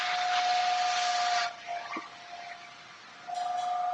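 Worx 20-volt cordless blower running, a steady high motor whine over rushing air, blowing water off a metal tray. It shuts off a little under two seconds in and starts up again near the end, less loud at first.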